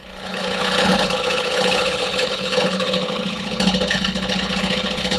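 Wood lathe running: a motor hum and whine that swells in over about a second, runs steadily with a rough, scratchy edge, then stops abruptly at the end.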